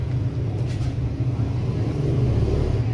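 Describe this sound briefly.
A steady low mechanical rumble.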